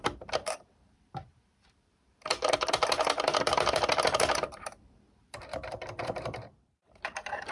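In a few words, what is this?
toy mechanism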